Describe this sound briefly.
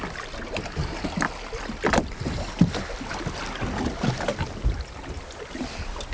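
Wind buffeting the microphone and a choppy sea slapping against the hull of a small anchored boat, with irregular knocks and clicks.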